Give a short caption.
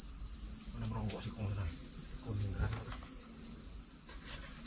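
Chorus of night insects trilling steadily at a high pitch.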